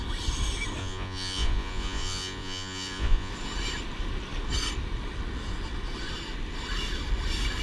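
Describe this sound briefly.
Daiwa Saltist spinning reel being cranked to retrieve line, its gears whirring steadily.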